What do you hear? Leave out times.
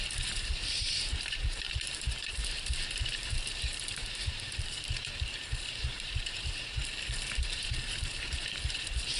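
Mountain bike rolling down a rutted dirt track.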